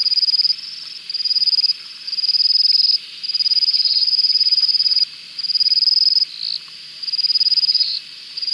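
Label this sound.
animal call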